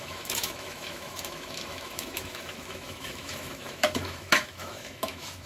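Metal spoon stirring thick, moist bottle gourd halwa in a large metal pot over a steady low sizzle of the cooking mixture. The spoon knocks and scrapes against the pot, once about half a second in and then three times in quick succession a little before the end, the loudest sounds here.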